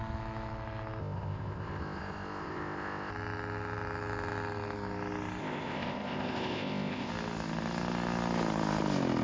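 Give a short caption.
Radio-controlled model T-28 Trojan's engine and propeller running through its approach and landing, the pitch dipping and rising a few times as the throttle is worked.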